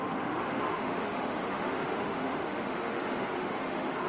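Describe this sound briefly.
Steady city traffic noise around a double-decker diesel bus idling at a stop.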